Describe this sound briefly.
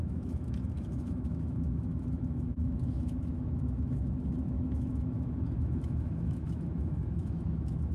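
A car driving, heard from inside the cabin: a steady low rumble of road and engine noise.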